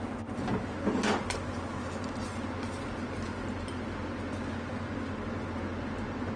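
Cookware handled over a plate: one sharp clank of a frying pan and chopsticks against a ceramic plate about a second in, with a couple of lighter knocks around it, then only a steady low hiss.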